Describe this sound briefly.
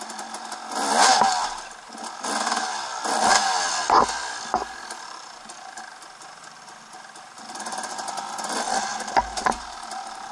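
Single-cylinder two-stroke KTM 300 EXC enduro engine running at low speed, blipped up in short bursts of revs several times as the bike picks its way over logs and branches. Several sharp knocks and clatters stand out among the engine sound.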